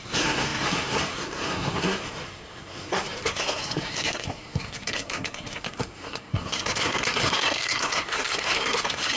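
Plastic bag crinkling and rustling as it is handled, with a sharp click partway through and louder, denser crinkling over the last few seconds.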